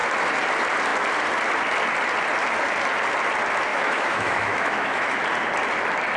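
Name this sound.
audience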